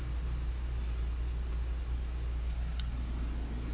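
Jeep's engine idling steadily, a low hum heard from inside the cabin, with a faint click about three seconds in.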